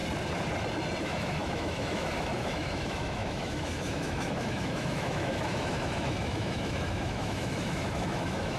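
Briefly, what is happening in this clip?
Loaded freight train of covered hopper wagons rolling past close by, its steel wheels running steadily over the rails, with a faint steady high ringing above the noise.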